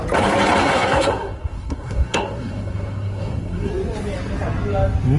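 Metal parts of an electric meat-grinder pellet extruder being handled as a die plate is fitted to the grinder head: a clattering rustle about half a second in, then a few sharp clicks, over a steady low hum.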